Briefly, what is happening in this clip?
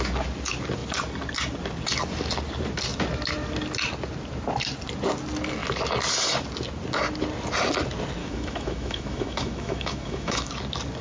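Close-miked eating of braised meat on the bone dipped in chili oil: biting, chewing and crunching with many short sharp clicks. A few louder, longer mouth sounds stand out.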